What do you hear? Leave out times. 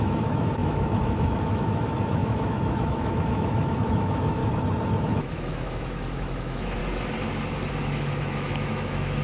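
Wind buffeting the microphone over an idling engine.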